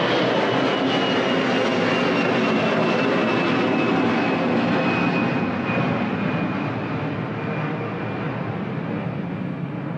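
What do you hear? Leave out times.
Jet engines of a Boeing 747 freighter passing close by on the runway: a dense rushing engine noise with a high whine that slowly falls in pitch.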